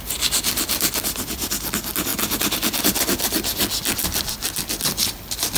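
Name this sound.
nail file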